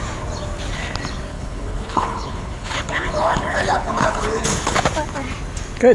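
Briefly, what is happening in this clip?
A few sharp knocks of a tennis ball bouncing on a hard court and being struck by a racket, over faint distant voices.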